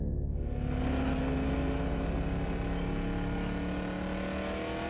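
Car engine running with a rush of road noise that comes in about half a second in; its pitch rises slowly as the car gathers speed.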